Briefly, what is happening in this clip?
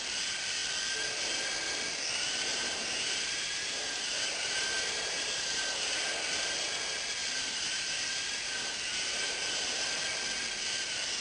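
A small RC helicopter in flight: the high, steady whine of its motor and the buzz of its spinning rotor.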